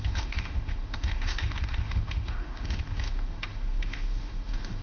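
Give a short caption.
Typing on a computer keyboard.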